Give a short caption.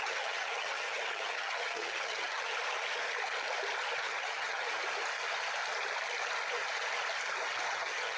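Shallow creek water running steadily over pebbles and small stones, a continuous splashing rush.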